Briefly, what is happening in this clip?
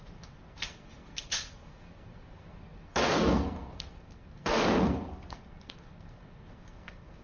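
A handgun fires five shots in an indoor range, each with a short echoing tail.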